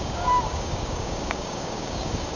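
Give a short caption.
Outdoor ambience with steady low noise.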